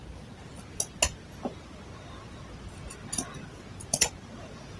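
Small metal scissors snipping the tips off satin ribbon petals: a few faint, short clicks, some in quick pairs, a second or two apart.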